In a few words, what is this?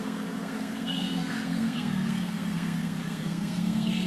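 motor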